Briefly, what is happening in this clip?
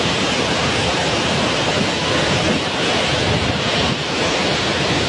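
Waterfall pouring: a steady, loud rush of falling water.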